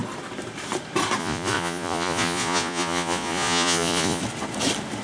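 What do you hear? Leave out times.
Cardboard shipping carton being opened and handled by hand: irregular scraping, rustling and crackling of cardboard and packing with scattered knocks, over a steady background hiss.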